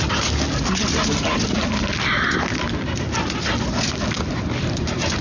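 Two Samoyeds play-wrestling in mud: dogs panting and scuffling, with many short scrapes and clicks and a brief rough sound about two seconds in.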